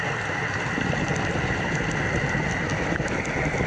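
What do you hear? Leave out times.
Steady underwater noise picked up by a camera in its waterproof housing: a dull rush with a faint high steady tone.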